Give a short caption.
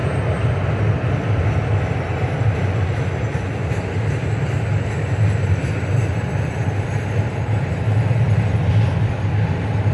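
ST48 diesel locomotive at the head of a container freight train passing close by.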